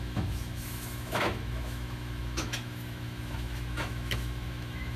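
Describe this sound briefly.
Scattered light clicks and taps as multimeter test probes and gloved hands handle and touch circuit boards on a bench, over a steady low hum.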